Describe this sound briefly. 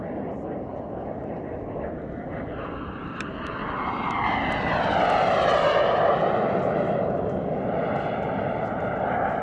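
Radio-control model jet's turbine engine making three fast passes.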